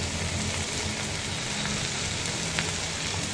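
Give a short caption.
Blended spinach paste frying in a nonstick pan with a steady sizzle, with a few faint taps of a wooden spatula.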